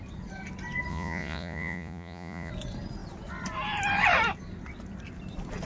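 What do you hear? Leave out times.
House crows calling over a feeding flock.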